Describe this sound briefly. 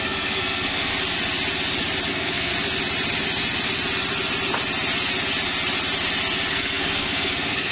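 Sawmill log bandsaw and its drive running steadily while ripping sengon logs into slabs.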